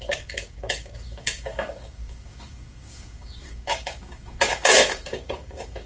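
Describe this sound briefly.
Scattered clicks, clinks and scrapes of hand tools and metal parts being handled on a partly dismantled ATV.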